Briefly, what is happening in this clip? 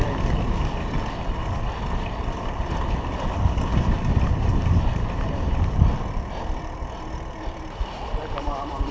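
Wind buffeting a handlebar-mounted GoPro's microphone while riding a bicycle, a steady low rumble that swells in gusts.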